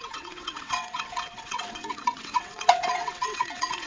Zongwe, Sinazongwe, Zambia - Cows go home...
returning home from Zongwe FM studio, i've a surprise encounter with a herd of cows being chased home by a boy... i rush to get out a recorder... and just about manage making a recording... though with some handling sounds...
here's a recording at Choma street market, where i discover the bells being sold by a trader...